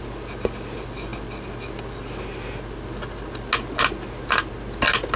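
Cotton swab scrubbing grease off the metal head rail of a stripped-down Apple floppy drive. Faint rubbing at first, then from about halfway a run of about seven sharp scratchy strokes in two seconds.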